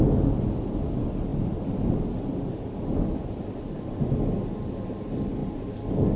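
Thunder: a sudden loud clap right at the start, then a long low rolling rumble, swelling again about six seconds in.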